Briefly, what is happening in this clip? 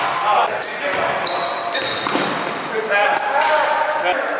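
Basketballs bouncing on a hardwood gym floor, the impacts echoing around a large hall, with players' voices calling out between them.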